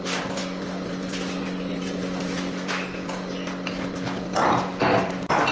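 A steady low mechanical hum, then three loud metal clanks about half a second apart as a pipe wrench twists a red-hot bundle of welding wire held in a steel bench vise.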